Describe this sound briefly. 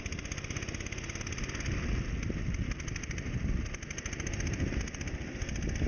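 Trusty garden tractor's 5.5 hp JAP single-cylinder four-stroke engine running steadily while pulling a plough.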